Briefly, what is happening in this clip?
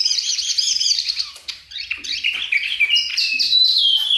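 Caged wambi mini songbird singing a long, varied run of rapid high trills and chirps, with only brief pauses.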